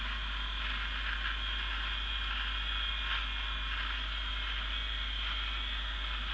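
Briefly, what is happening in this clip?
Electric toothbrush buzzing steadily, one unchanging high-pitched drone.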